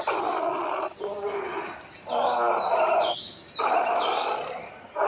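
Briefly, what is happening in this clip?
Bengal tigress growling and calling again and again at her cubs, a stern scolding.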